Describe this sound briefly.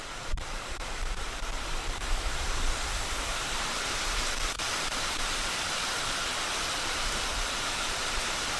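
Steady rush of mixed liquor (activated sludge) flowing through a wastewater treatment plant's splitter box, under a fluttering low rumble of wind buffeting the microphone. A faint, steady high-pitched whine runs underneath.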